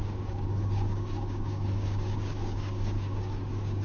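Mozzarella being grated by hand onto a pizza base: repeated rasping strokes of the cheese across a grater, about two or three a second, over a steady low hum.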